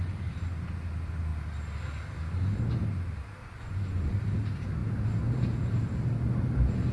wind forcing its way into the apartment through a narrow slit in the window frame, creating mumbling and rumbling growls. construction works on the outside.
Poznan, Poland, September 2013